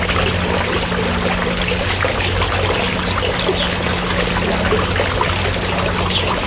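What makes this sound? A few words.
pond water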